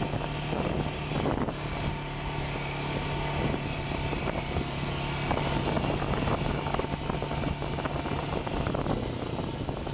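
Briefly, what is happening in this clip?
Honda ATV engine running at a steady speed, with wind buffeting and knocks from the bumpy dirt road on the microphone.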